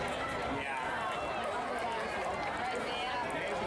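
Crowd of spectators talking, many voices overlapping without any one speaker standing out.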